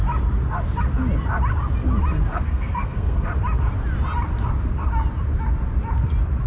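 Kittens mewing, short high-pitched calls repeating several times a second over a steady low rumble.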